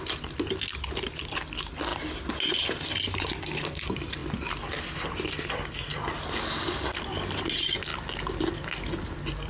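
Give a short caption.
Eating at a table: noodles slurped and chewed, with forks and spoons clicking and scraping on plates.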